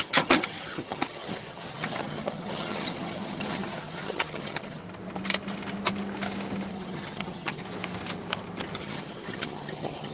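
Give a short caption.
Pickup truck.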